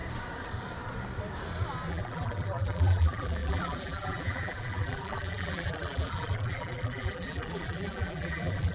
One week after 500,000 - 750,000 people protested in Seoul several thousand (?) people marched to protest corruption and mis-use of power allegations against Korean president Park Geun-hye. Sonically the huge protests in Seoul were dominated by broadcasts from large sound systems and a good sound recording of the crowd was not possible. Here, in this regional city, the voices of the crowd chanting and calling out could be well heard, and made for a powerful representation of real popular sentiment. In this recording at least two protest chants can be heard.
19 November, 20:00